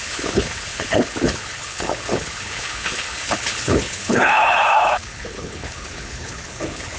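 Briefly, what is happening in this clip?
Beef steaks sizzling steadily on a hot griddle, under a string of short gulps as a mug of beer is drunk down.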